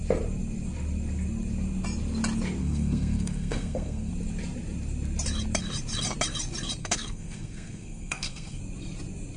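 Scattered light clinks and taps of metal cookware (a steel bowl and an aluminium kadhai), with a quick run of clinks about five and a half to six and a half seconds in, over a low steady hum that stops about five and a half seconds in.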